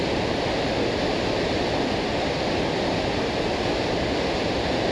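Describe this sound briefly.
Muddy river in flood rushing through white-water rapids: a steady rush of water.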